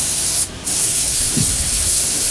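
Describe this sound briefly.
Compressed-air gravity-feed paint spray gun spraying clear coat onto a motorcycle wheel.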